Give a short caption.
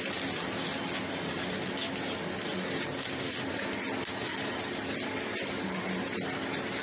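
Sheet of origami paper being folded and creased by hand on a wooden desk: soft rustling with scattered sharp crinkles, over a faint steady hum.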